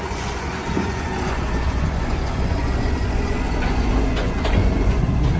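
Diesel engine of a Tata Prima 5530 tractor-trailer running as the truck drives slowly past with its tipper semi-trailer, a steady low rumble that grows gradually louder.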